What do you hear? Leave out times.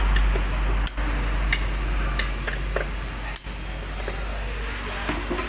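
Metal hand tools clinking, scraping and knocking against the engine block and the oil strainer as a wrench loosens the strainer's bolts, over a steady low rumble.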